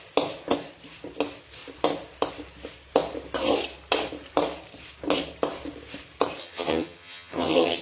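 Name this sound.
stirring spoon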